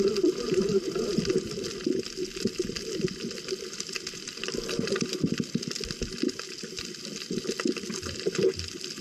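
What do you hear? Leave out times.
Underwater sound picked up by an action camera in its waterproof case: water sloshing and knocking against the housing.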